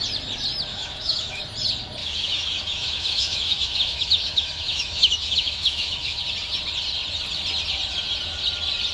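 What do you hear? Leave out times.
A crowd of newly hatched chicks peeping without pause, many shrill chirps overlapping one another.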